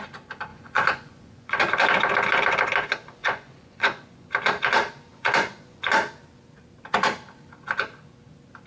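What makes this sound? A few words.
push button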